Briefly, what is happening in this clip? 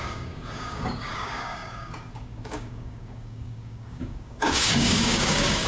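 Keikyu 800 series electric train with Mitsubishi field-chopper control, heard from inside the car. It slows with a fading, falling whine and some rattles and knocks as it comes to a stop.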